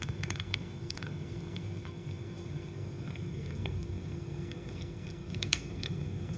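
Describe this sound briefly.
Cats crunching dry kibble.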